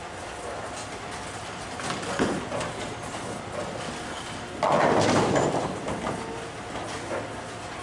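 Bowling ball rumbling down a wooden lane, then a loud clattering crash of pins about four and a half seconds in. A steady rumble of balls and pins from other lanes runs underneath.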